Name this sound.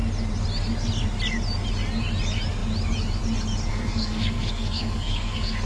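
birds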